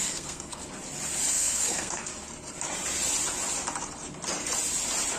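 Steady background hiss that swells and fades, with a few faint light clicks as soft baked cookies are picked up and turned over on a metal baking sheet.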